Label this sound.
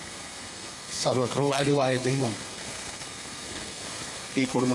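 voice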